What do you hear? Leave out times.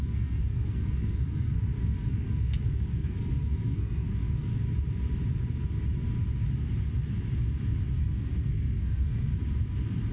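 Steady loud rumble of an airliner cabin in flight, engine and airflow noise heard from a window seat, with a faint steady whine over it.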